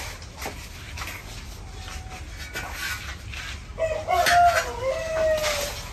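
A rooster crows once, a long held call of about two seconds starting about four seconds in. Near the start of the crow comes a sharp knock, the loudest sound, as a large steel plough disc is set down on the ground, with lighter knocks of handling before it.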